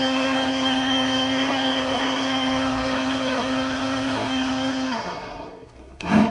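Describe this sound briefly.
Philips countertop blender motor running steadily.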